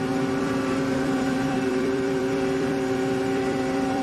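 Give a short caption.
The ferry MV Salish Orca's engines droning steadily as it pulls away from the berth: several constant hum tones over a rushing noise.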